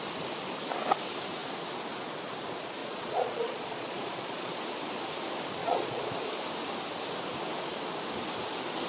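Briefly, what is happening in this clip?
Steady rush of ocean surf and wind, with a few short, faint mouth sounds from chewing and swishing a mouthful of green juice.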